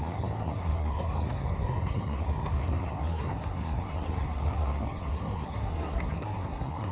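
Outdoor ambience: a steady low rumble under a constant high insect drone, with scattered faint clicks as an eastern chipmunk nibbles and husks sunflower seeds.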